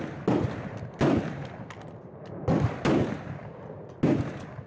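Gunshots: seven sharp reports at irregular intervals, some less than half a second apart, each trailing off in echo.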